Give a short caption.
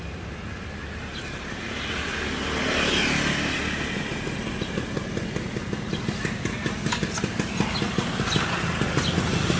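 Motorcycles passing one after another, each swelling and fading away.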